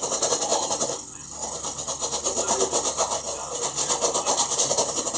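Paintbrush scrubbing on a canvas in faint, quick back-and-forth strokes, with a brief pause about a second in.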